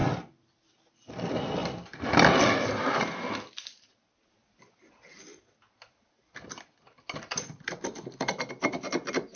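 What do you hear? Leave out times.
Rubbing, rasping and scraping on wood, mixed with short knocks and clinks, from hand work on an old wooden hand plane. The sounds come in separate bursts.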